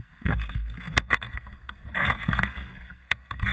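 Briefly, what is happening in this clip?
Irregular knocks, thumps and scraping of a downed dirt bike being handled and stood back up in snow, jolting the bike-mounted camera; no steady engine note.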